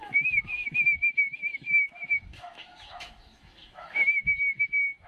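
A person whistling two long, level, slightly warbling notes, the second shorter, to call a pet bird.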